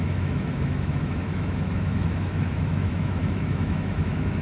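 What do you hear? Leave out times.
City bus in motion, heard from inside the passenger cabin: a steady low rumble of engine and road noise.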